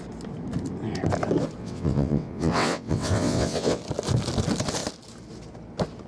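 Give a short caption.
Foil trading-card pack wrappers crinkling and rustling as they are handled, with irregular light clicks and scrapes of the packs and cardboard box against the table.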